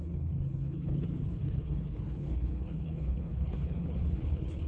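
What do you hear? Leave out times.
A steady low rumble with no clear rhythm.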